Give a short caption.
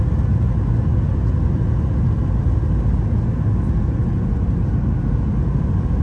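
Steady low rumble of engine and airflow noise inside the cabin of a Boeing 737-800 airliner, with a faint high hum.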